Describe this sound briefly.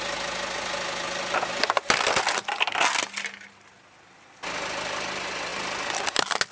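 A car's engine idling as its tyre rolls over plastic toys, crushing them with bursts of sharp cracking and crunching. This happens several times, with the sound changing abruptly between takes.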